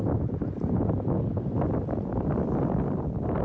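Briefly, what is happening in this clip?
Seawater washing in the shallows with wind on the microphone.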